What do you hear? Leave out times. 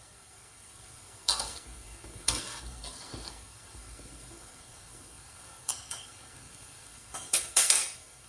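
Wire-mesh skimmer clinking and scraping against a metal wok as blanched eggplant pieces are scooped out of boiling water.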